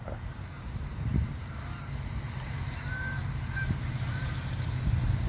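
A steady low rumble that grows louder, with several short, distant honks from geese from about halfway in.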